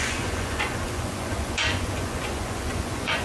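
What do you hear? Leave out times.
Logs burning in a wood stove, crackling with irregular sharp snaps and pops, over a low steady hum.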